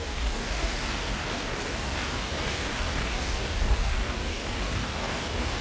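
A steady, even rushing noise with no pitch or rhythm.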